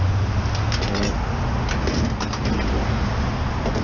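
Steady low rumble of a running vehicle and road traffic, with a short high tone at the very start. Several sharp knocks and scrapes of sheet metal come in clusters as a top-loading washing machine is handled.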